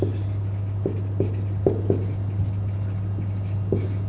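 Stylus writing on the glass of an interactive touchscreen board: a series of faint, irregular taps and short strokes as a word is written, over a steady low electrical hum.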